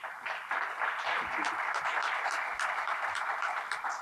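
Audience applauding, with a number of sharp individual claps standing out above the steady patter.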